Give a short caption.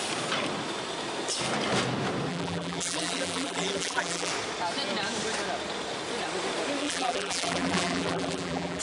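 Drop-type case packer and conveyor for 5-litre plastic jugs running, with steady loud machine noise.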